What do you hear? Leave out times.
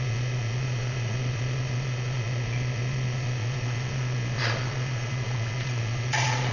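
Steady low electrical hum.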